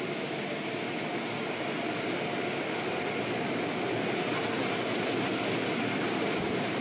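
Automatic car wash equipment running: a steady rushing noise that grows a little louder about three and a half seconds in.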